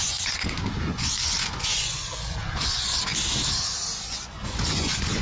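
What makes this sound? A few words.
spray can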